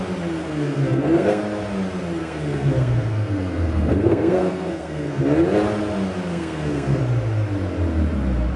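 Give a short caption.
Mercedes-AMG A35's 2.0-litre turbocharged four-cylinder revved repeatedly through a full Akrapovic exhaust with the particulate filter (OPF/GPF) deleted. It gives a string of quick rev blips, each rising and falling in pitch.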